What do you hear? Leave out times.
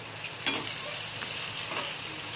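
Chopped onions sizzling in hot oil in a metal kadhai while a metal spatula stirs and scrapes them.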